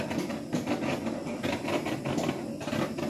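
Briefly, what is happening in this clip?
Handheld butane torch flame burning steadily with a rushing hiss and a fine crackle, played over wet acrylic pouring paint to pop bubbles and bring up cells.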